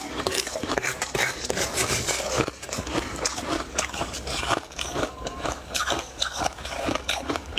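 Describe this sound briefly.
Close-up chewing of soft, snowy frost ice: a dense, continuous run of crisp crunches and crackles.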